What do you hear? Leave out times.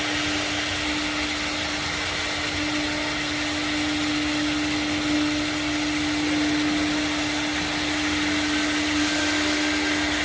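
CNC router running: a steady motor whir holding one constant pitch over an even hiss.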